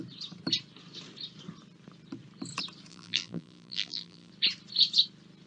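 Small feeder birds (great tits, blue tits, house sparrows) chirping and calling in short, irregular notes, loudest about four and a half seconds in, with a few sharp taps of birds landing and pecking on the wooden feeders. A steady low hum runs underneath.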